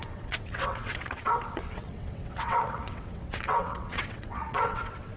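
A dog barking repeatedly, about once a second, with a few sharp snips of hand pruners cutting kohlrabi leaf stems and a steady low hum underneath.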